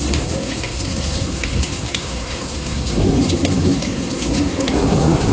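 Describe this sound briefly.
Steady rain falling and pattering on surfaces.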